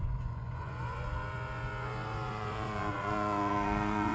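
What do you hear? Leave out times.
PAW 149 model diesel engine of a radio-control model airplane buzzing in flight, a steady droning note.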